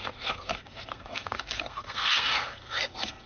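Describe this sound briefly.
Cardboard box and foam insert of a gel polish kit being handled: scraping and crinkling.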